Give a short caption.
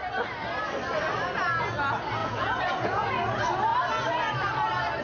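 Several people's voices chattering and calling out over each other.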